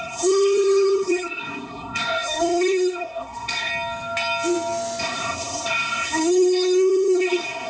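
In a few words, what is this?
steam locomotive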